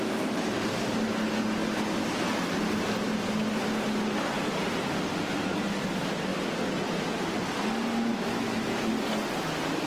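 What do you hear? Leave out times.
Suzuki outboard motor running under way on a center-console boat, over the rush of churning water and waves, with wind on the microphone.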